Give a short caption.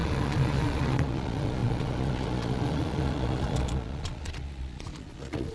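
The 2012 Toyota Corolla's heater/air-conditioning blower fan, switched on at the fan-speed dial, blowing steadily and loudly.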